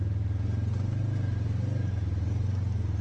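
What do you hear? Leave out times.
Polaris RZR side-by-side's engine running steadily while riding, with a thin steady whistle above it, which the rider blames on the clutch.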